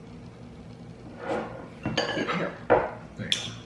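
A metal scoop knocking and clinking against a glass bowl and the gelato container as gelato is scooped out. There are several short knocks and clinks in the second half, the loudest about three seconds in.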